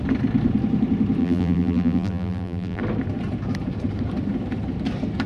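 A sailing yacht's inboard engine running at low revs while mooring, easing back about two seconds in, with a few light knocks.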